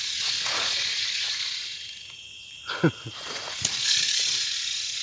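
Porcupine in a wire cage trap rattling its quills: a dry, hissing rattle that swells and fades twice. About three seconds in there is a short sound sliding down in pitch, then a sharp click.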